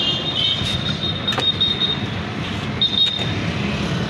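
An electric-motor-driven sweet-lime (mosambi) juice crusher running: a steady mechanical hum with a thin high whine from the belt-driven flywheel machine, and a single sharp click about one and a half seconds in.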